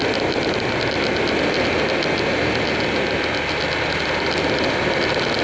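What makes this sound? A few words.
motorcycle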